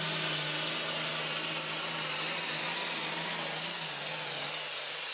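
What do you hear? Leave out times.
Pulling tractor's diesel engine under full load down the track, with a high whine above the engine note.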